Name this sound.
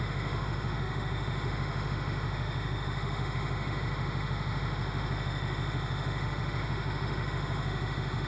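diesel engine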